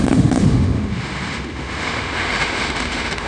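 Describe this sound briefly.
Fireworks display.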